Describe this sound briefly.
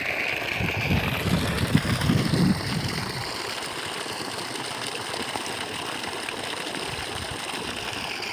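Water gushing steadily from a borewell's outlet pipe and splashing into a muddy pool.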